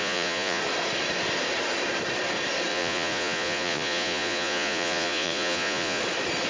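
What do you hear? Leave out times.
Freight train of empty oil tank cars rolling past at steady speed: a continuous rolling rumble and rattle of wheels on rail, with faint clicks now and then.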